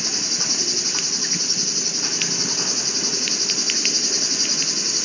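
A steady, high-pitched chorus of insects chirping, with a few faint ticks.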